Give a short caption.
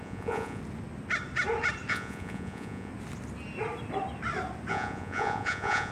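Crows cawing in runs of short, repeated calls, over a steady low background hum.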